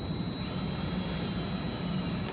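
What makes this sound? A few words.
cordless drill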